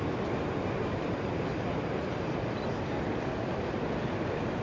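Steady background hubbub of a crowded exhibition hall: an even wash of many distant voices and movement with no single sound standing out.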